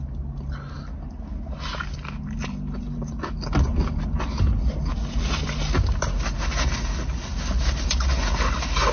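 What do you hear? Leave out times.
Close-up chewing and biting of a crispy fried hot chicken sandwich.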